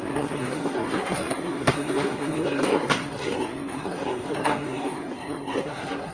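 Bare 1951 Chevy truck frame being pushed across a concrete floor on caster wheel dollies: a steady rolling rumble and rattle from the casters and loose frame parts, with a couple of sharp knocks about two and three seconds in.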